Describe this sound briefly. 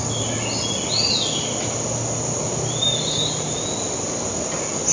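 Steady high-pitched insect drone.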